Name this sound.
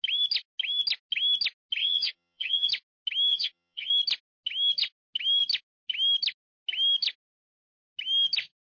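prinia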